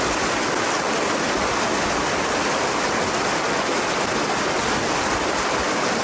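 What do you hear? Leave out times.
Shallow rocky stream rushing over rocks and small riffles: a steady, even rush of running water.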